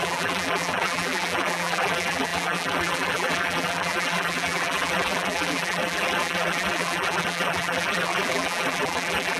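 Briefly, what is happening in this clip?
Rain falling steadily, an even, continuous hiss that neither builds nor fades.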